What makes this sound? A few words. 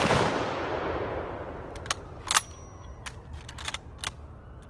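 rifle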